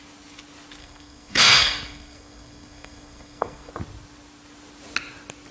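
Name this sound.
bamboo clapper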